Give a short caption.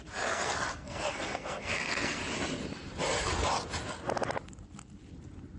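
Cotton-gloved hands handling a cardboard shipping box and the white Apple Watch box inside it.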